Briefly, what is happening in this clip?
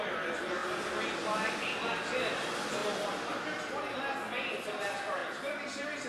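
Indistinct chatter of many people talking at once inside a large enclosed room, steady throughout.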